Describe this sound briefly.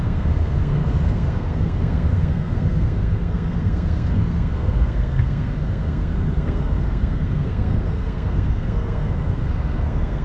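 A car driving, its engine and tyres making a steady low rumble.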